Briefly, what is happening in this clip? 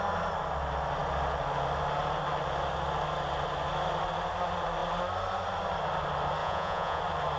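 Blade 350 QX quadcopter's four brushless motors and propellers whining in flight, several tones drifting up and down together as the throttle changes, over a steady low rumble.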